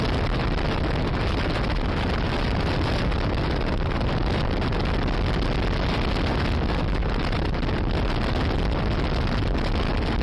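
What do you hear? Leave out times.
Steady, loud rushing of a car driving at speed on a highway: wind and road noise heavy on the microphone, with no clear engine note.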